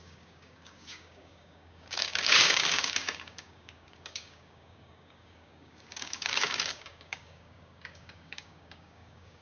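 Thin white plastic bag rustling and crinkling as it is handled, in two bursts about one and a half seconds in and about five and a half seconds in, the first the louder and longer, with a few light clicks between.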